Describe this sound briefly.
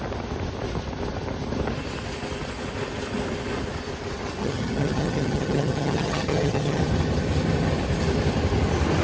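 Passenger train running, heard at an open carriage door.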